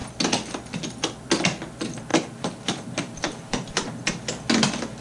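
Clogging taps clicking on a hard floor as a dancer steps through a routine: an uneven run of sharp clicks, about four a second.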